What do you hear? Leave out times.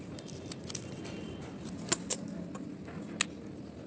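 Sand sprinkled by hand onto seashells in a fridge-magnet base.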